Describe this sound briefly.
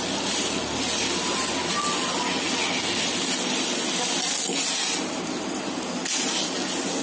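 Spinach leaves being blanched in a steel bowl of hot water on a gas stove: a steady hiss with a steel spoon stirring through the leaves and water.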